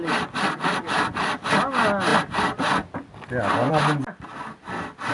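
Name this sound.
hand saw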